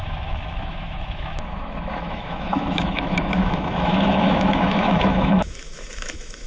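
Muffled sound from a camera submerged in shallow seawater: a low rumble and water movement with a few faint clicks. The sound changes abruptly about five and a half seconds in.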